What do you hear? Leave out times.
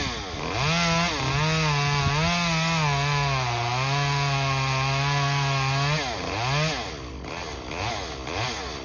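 Two-stroke chainsaw cutting pecan wood at high revs. Its engine pitch sags and recovers again and again as the chain works through the cut.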